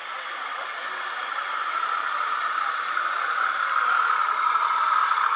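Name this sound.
model train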